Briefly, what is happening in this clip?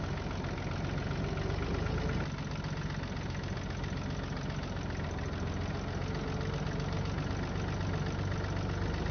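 Tractor engine running steadily, heard up close from the driver's seat while the tractor drives.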